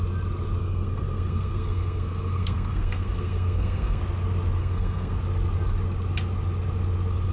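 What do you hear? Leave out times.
Steady low rumble of wind buffeting the microphone while cycling.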